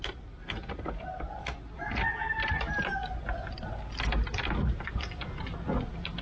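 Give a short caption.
Scattered clicks and light knocks of plastic and cable plugs as an Android head unit is handled at the dash opening and its RCA reverse-camera video cable is plugged in.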